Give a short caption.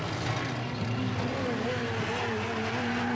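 Several banger-racing vans' engines running hard around the track, their notes rising and falling as they rev, over a steady wash of engine and tyre noise.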